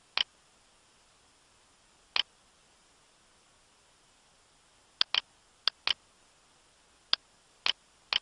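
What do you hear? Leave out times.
Computer mouse buttons clicking, about twenty sharp single clicks and quick double-clicks at irregular intervals over a faint steady hiss.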